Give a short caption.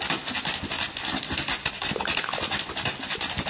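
A dog's toenails tapping rapidly on a hard floor: a quick, dense run of sharp clicks.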